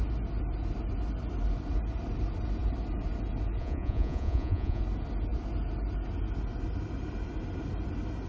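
Car driving along a concrete road: a loud, steady low rumble of tyre and wind noise, easing off a little near the end.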